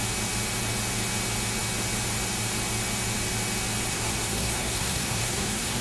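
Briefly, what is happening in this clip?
Steady, loud hiss with a low electrical hum and a few faint steady whine tones, never changing: the noise of an open recording input with no one speaking.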